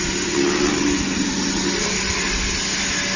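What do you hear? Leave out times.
Pressure washer running steadily with a rotary patio cleaner attachment spraying water over concrete paving slabs: a constant motor and pump hum under the hiss of the spray.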